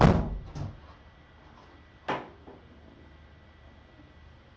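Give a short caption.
A door being shut.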